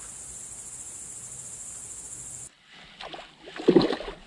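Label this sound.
insect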